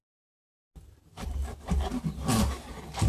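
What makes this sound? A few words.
plastic module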